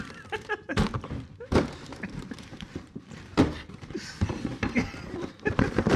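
Cardboard Easter egg boxes being bashed and torn open without hands: a rapid, irregular run of knocks, thuds and scraping.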